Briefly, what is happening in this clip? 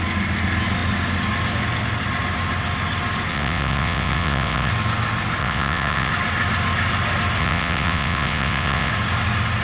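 Diesel-electric freight locomotives working as the train approaches: a steady, deep engine drone with a fainter steady whine above it.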